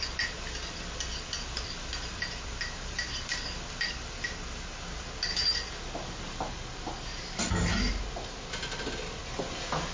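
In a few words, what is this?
spoon and bowl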